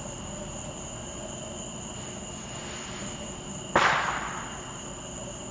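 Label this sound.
fireworks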